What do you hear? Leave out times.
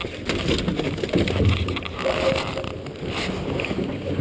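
Irregular knocks, thumps and splashes of a gillnet being hauled over the side of a boat and sockeye salmon picked out of it, muffled by the camera's waterproof case.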